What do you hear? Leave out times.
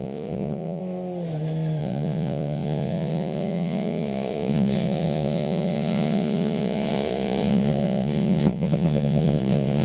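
Ford Escort Cosworth rally car's turbocharged four-cylinder engine racing at full throttle, heard from inside the cabin. The pitch climbs through each gear and drops sharply at each of several gear changes.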